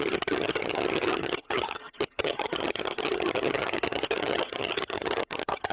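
Loud, distorted football stadium crowd noise, a dense steady wall of sound that cuts out briefly about one and a half seconds in and twice more near the end.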